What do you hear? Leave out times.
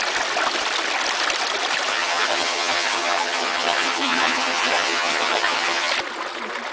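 Stream water rushing over rocks and through a gold-prospecting sluice box, a loud, steady hiss.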